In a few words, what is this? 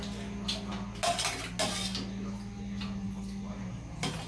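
cutlery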